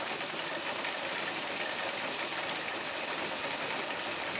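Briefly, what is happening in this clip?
Heavy rain falling, a steady dense hiss that does not let up.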